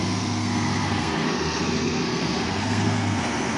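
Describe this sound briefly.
Diesel engine of a heavily loaded log truck running under load as it pulls away on a dirt road, its engine note shifting in pitch.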